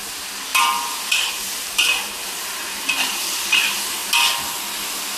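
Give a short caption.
Metal wok spatula clanking and scraping against an iron wok as cubed brinjal and tomato are stir-fried, about ten strikes at irregular intervals, some with a short metallic ring, over a steady sizzle of the food in the hot oil.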